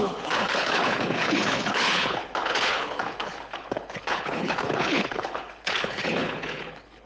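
Kung fu film fight soundtrack: a string of thuds and crashes as a fighter is knocked down into folding chairs, with short shouts among them, dying away near the end.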